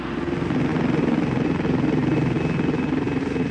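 Helicopter in flight, its rotor blades chopping in a rapid, steady beat. The sound swells in the first second and begins to fade near the end.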